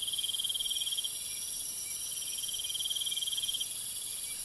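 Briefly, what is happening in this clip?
Insect chorus: a continuous shrill high-pitched buzz.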